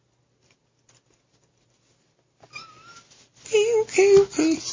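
Bengal kitten making a short high chirp about three seconds in, then three quick meows close together near the end, over scuffling noise.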